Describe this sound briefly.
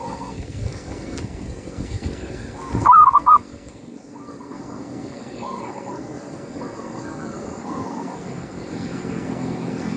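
Zebra dove (perkutut) calling.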